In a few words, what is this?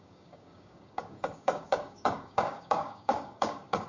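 hammer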